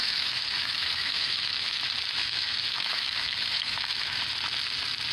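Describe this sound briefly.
Beef roast searing in olive oil in a pan, the hot oil sizzling and crackling steadily.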